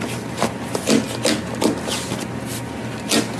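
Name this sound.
slime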